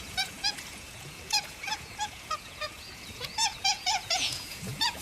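Monkeys giving short, squeaky chirping calls again and again, some in quick runs of two or three.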